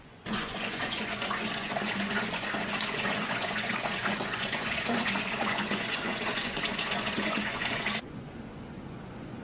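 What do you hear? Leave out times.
Water pouring from a tap into a bathtub, splashing and churning into the bathwater.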